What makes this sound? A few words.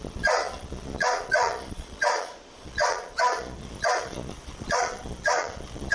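dog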